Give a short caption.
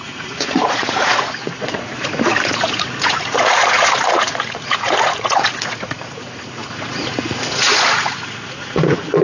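Water sloshing and splashing with scattered knocks and clatters of work on the water.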